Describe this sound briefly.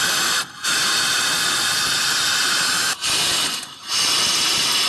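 Pneumatic impact wrench running in four bursts.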